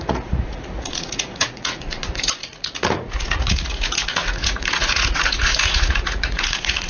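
Rustling and crinkling from hands working with small plastic items, with many small clicks and taps. It grows thicker and busier about halfway through.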